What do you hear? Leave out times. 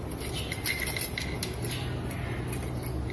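Scattered light metallic clicks and taps as a thin copper head gasket is handled and slid down over the cylinder studs of a motorcycle engine block.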